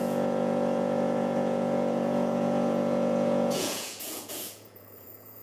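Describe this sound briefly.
Air compressor motor running with a steady hum.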